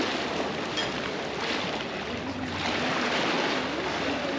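Small lake waves washing against a stone embankment, with one surge that swells and fades about three seconds in.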